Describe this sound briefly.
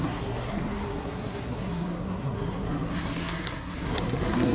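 Boat motor running with a steady low hum, under wind buffeting the microphone and the wash of water against the hull.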